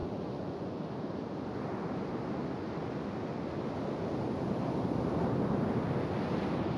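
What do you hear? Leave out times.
Ocean surf breaking and washing up a sandy beach.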